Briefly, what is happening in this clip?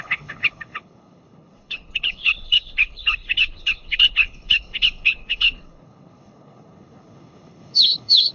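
Gray catbird singing a string of separate phrases with short pauses between them, imitating other birds.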